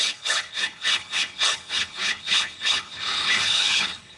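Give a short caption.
Cordless drill driving a tap to cut threads in an aluminum bar.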